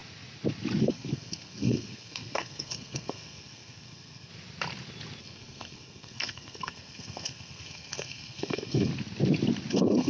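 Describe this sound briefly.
Bare hands digging and squelching in wet mud and shallow water, with short irregular sloshes and wet slaps coming in two spells.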